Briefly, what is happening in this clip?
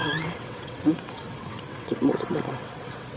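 Steady high-pitched drone of insects, with a few short, faint chirps scattered through.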